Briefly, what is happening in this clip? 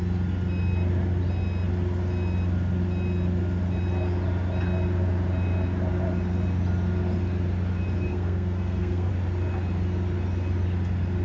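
Moored ferry's shipboard machinery running with a steady low hum, with water pouring from the hull outlet into the harbour.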